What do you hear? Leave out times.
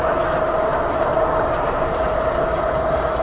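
Steady vehicle engine and road noise, with one constant tone running through it.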